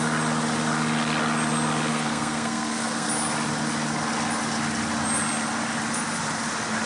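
Steady motor hum made of several held low tones, the lowest of them fading out about two and a half seconds in.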